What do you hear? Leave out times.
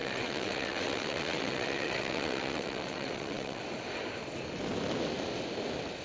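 Motorcycle engine running while riding, mixed with wind rushing over the camera microphone.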